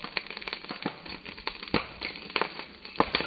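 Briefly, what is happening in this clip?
Dry grass burning in an open fire, crackling faintly with irregular sharp snaps.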